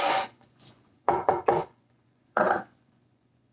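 Raw sunflower seeds pouring from a bowl into a plastic blender jar in a short rush, followed by three quick knocks and one more about a second later as the upturned bowl is tapped against the jar to empty it.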